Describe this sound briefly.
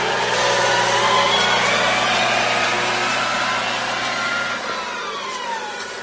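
Compact wheel loader's diesel engine idling steadily, revving briefly a couple of times.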